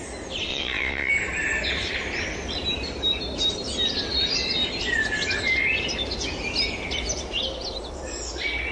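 A chorus of several songbirds singing at once, overlapping whistled phrases, rising and falling notes and quick trills.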